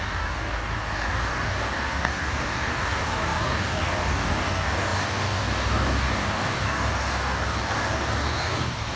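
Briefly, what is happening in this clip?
Coach and lorry engines running as they drive slowly through deep floodwater, with the steady rush and splash of water pushed aside by their wheels.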